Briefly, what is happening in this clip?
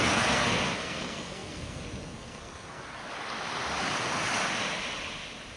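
Ocean waves washing on a shore.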